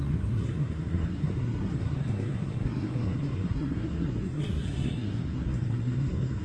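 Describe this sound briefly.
Steady low rumble of city traffic with a faint engine hum, heard across an open park.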